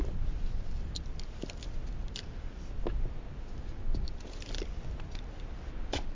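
Backpack and gear being handled: rustling with a few sharp clicks and knocks, the loudest near the end, over a steady low rumble of wind on the microphone.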